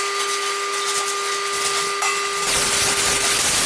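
Compressed-air blow gun on a coiled air hose hissing. The hiss builds about three seconds in and turns loud and steady near the end, after a faint steady hum.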